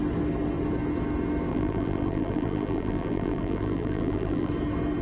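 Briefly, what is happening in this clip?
Aircraft engine drone heard from on board, loud and unbroken, with a strong steady low hum.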